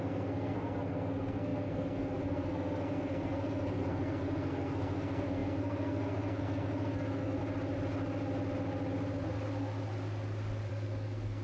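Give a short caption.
The Garinko-go icebreaker's engines running with a steady low drone, over the rushing wash of its wake and wind.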